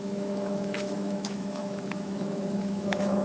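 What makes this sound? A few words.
hum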